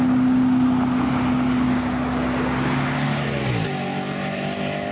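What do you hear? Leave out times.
A performance car's engine held at high revs and pulling hard.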